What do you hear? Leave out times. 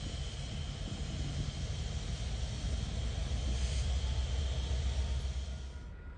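Canadian Pacific diesel locomotives passing close by: a steady deep engine rumble with rolling wheel and rail noise, growing louder as they pass.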